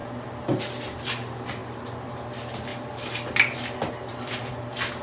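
Scattered short rustles and brushing sounds of hands running through and flipping long straight hair, the loudest about two-thirds of the way in, over a steady low hum.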